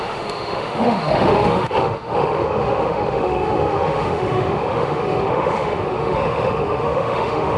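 A propane torch on a hose burning: a few uneven surges about a second in, then a steady hiss of the burning gas.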